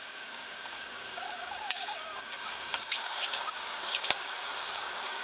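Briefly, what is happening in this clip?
Bench drill press running steadily with a hissing whir, with scattered sharp ticks as the bit cuts into a small wooden block.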